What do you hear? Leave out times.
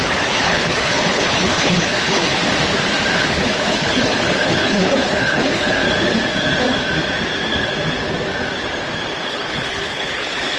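Narrow-gauge Bernese Oberland Railway electric train running, heard from aboard: a steady rumble of wheels on rails, with thin high wheel squeal coming and going.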